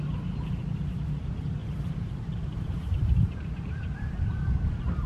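Open-air rural ambience: a low, uneven rumble with faint high chirping calls, a few of them in the second half.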